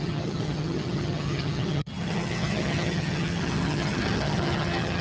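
Steady outdoor street noise with road traffic, an even hum and hiss with no distinct events. It drops out abruptly for an instant about one and a half seconds in, where two clips are spliced.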